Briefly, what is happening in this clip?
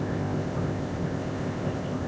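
Industrial brush-roller potato washing machine running, its motor and rotating soft brush rollers tumbling potatoes along, a steady mechanical hum and rumble.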